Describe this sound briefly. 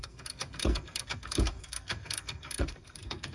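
Hand ratchet clicking in short strokes as a lower control arm mounting bolt is worked loose.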